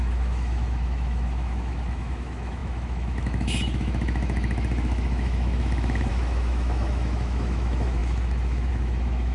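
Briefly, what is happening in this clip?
Parked ice cream trucks' engines idling with a steady low drone, with street traffic passing.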